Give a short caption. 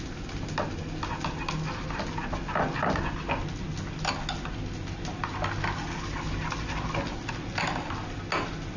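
Metal spoon stirring yogurt and ground spices in a bowl, with irregular clicks and scrapes of the spoon against the bowl.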